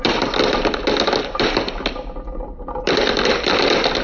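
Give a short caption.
Glass marbles clattering down a marble-run track in two spells of rapid clicking and rolling.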